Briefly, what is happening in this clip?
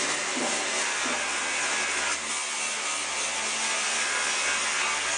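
Metal cooking-spoon blank being ground against an abrasive wheel driven directly by an electric motor: a steady, loud grinding hiss over the motor's low hum.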